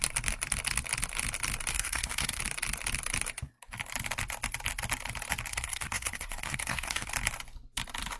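Fast typing on a RoyalAxe L75 mechanical keyboard with Gateron G-Pro Yellow linear switches and thick PBT keycaps: a dense run of keystroke clacks, broken by two brief gaps about three and a half and seven and a half seconds in.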